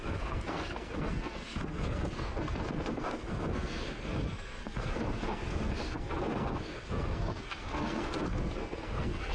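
Mountain bike riding down a rough trail: wind buffeting the microphone, with the rumble of tyres over dirt and rock and a constant clatter of short knocks and rattles from the bike.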